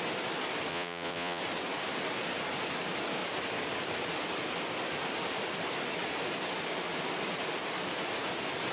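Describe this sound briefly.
Steady rushing of flowing stream water, an even hiss that does not change.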